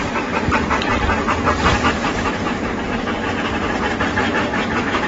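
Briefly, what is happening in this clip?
Dogs panting in a quick, steady rhythm.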